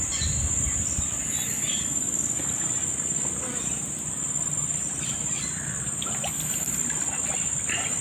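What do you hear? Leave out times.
Outdoor ambience of a rural spring: a steady high-pitched insect drone, with scattered short bird chirps.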